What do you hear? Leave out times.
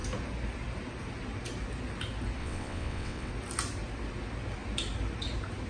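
A cooked prawn's shell being cracked and peeled by hand, with chewing: scattered small clicks and crackles.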